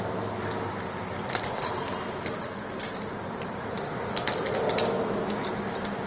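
Thin clear plastic sleeve crinkling, with scattered small sharp clicks, as a smartphone is handled and slid out of it, over steady background noise.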